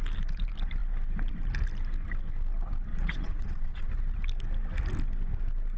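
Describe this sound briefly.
Water rushing past a GoPro in its waterproof housing as a subwing is towed through the lake.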